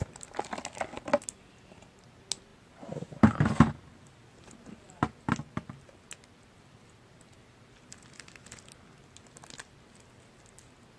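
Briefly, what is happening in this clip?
Hands squeezing and kneading very sticky slime packed with Orbeez water beads.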